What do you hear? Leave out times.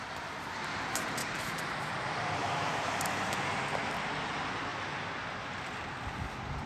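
Sandstorm ambience.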